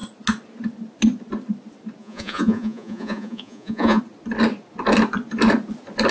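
Old three-jaw lathe chuck being worked with its homemade T-handle key, the scroll and jaws turning with a run of small metallic clicks and ticks, sparse at first and coming thicker about halfway through. The scroll turns easily.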